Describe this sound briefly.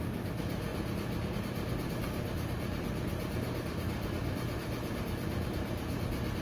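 Steady low mechanical hum under an even hiss, holding constant throughout, with a single faint knock late on.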